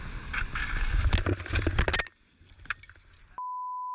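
Wind rushing over a helmet-mounted microphone with road rumble while cycling, then a quick run of sharp clatters and scrapes as the bicycle crashes to the ground, followed by near quiet. Near the end a steady single-pitch censor bleep starts.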